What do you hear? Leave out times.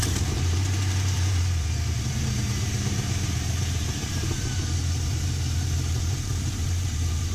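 Chevrolet Silverado 1500's V8 idling steadily.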